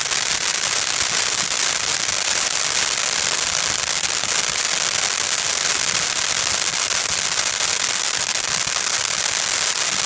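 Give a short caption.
Alamo Jumbo Shell Fountain, a 500 g ground fountain firework, spraying sparks with a steady rushing hiss and low rumble.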